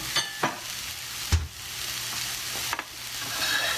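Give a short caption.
Diced onion and bell peppers sizzling in a nonstick frying pan as they are stirred and scraped out with a wooden spoon into a glass bowl.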